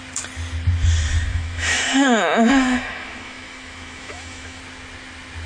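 A woman's wordless vocal reaction close to the microphone: a sharp click, a breath, then a loud sigh-like voiced sound whose pitch dips and rises again.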